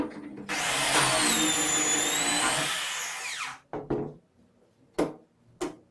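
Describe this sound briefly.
Corded electric drill boring a hole into a melamine board.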